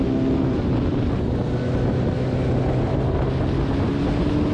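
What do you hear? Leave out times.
Kawasaki ZX-10R's inline-four engine running at speed, its pitch rising and falling over and over with throttle and gear changes, under steady wind rush on the microphone.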